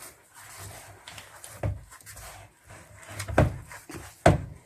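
Hand kneading soft yeast dough in a plastic bowl: quiet squishing and rubbing, with three dull thumps as the dough is pressed down into the bowl, the loudest two in the second half.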